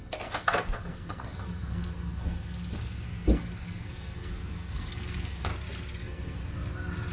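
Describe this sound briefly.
A heavy engine running steadily as a low hum, with a few sharp knocks and clatters over it.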